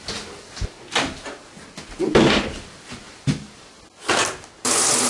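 Scattered knocks and steps with one louder thump, then a shower head starts spraying water suddenly about four and a half seconds in, a steady hiss.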